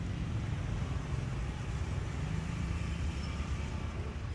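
Street traffic noise, with a vehicle engine running steadily as a low rumble.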